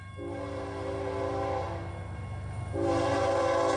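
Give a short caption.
Air horn of an approaching BNSF freight locomotive sounding a multi-note chord in separate blasts for the grade crossing, the last blast long. Underneath, the low rumble of the train grows steadily louder as it nears.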